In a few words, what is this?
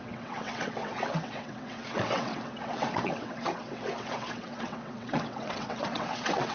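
water splashing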